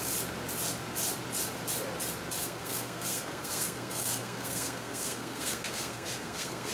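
Merkur 34C double-edge safety razor with an Astra SP blade scraping through lathered neck stubble across the grain, in short, quick, faint strokes about three a second.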